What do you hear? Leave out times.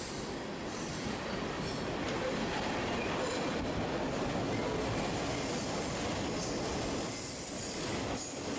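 Freight cars (boxcar, gondola and autoracks) rolling past close by: a loud, steady rumble and rattle of wheels on the rails, with high-pitched wheel squeal coming and going.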